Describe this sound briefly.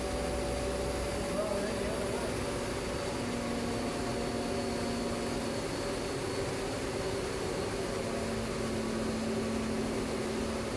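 Mobile crane's engine running steadily under load as it lowers a generator, a continuous drone with humming tones that come and go.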